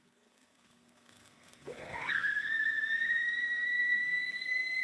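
Ground fountain firework (flower pot) erupting: about two seconds in it flares up with a rising whistle that settles into a steady high whistle over a hiss of sparks.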